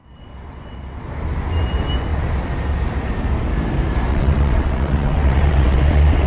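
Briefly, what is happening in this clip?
Wind buffeting an action camera's microphone with skis running on snow.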